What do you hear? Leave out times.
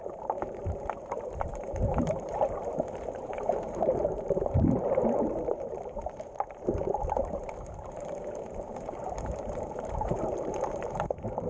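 Muffled underwater noise heard through a submerged camera housing: a continuous rush of moving water with irregular low thumps and knocks, and a faint steady high hiss.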